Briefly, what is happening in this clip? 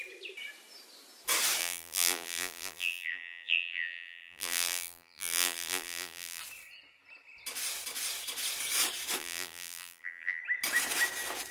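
Small hand trowel scraping and cutting into damp packed sand in short, repeated strokes, with birds chirping alongside.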